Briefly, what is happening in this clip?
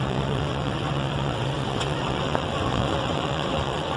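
A steady low machine hum over a broad even hiss.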